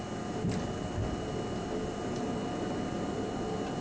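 Subway train running steadily through a tunnel with a continuous rumble. Two sharp knocks half a second apart come about a second in, as the wheels strike rail joints.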